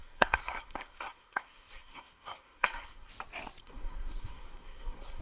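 A stone roller grinds and crushes chili paste on a flat grinding stone, making a quick run of short scraping, crunching strokes. About four seconds in the strokes stop and a steady low rumble takes over.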